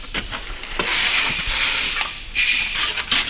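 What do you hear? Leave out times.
A cardboard shipping box being cut open and unpacked: irregular rustling and scraping of cardboard and foam packing, with short knocks as flaps and contents are handled.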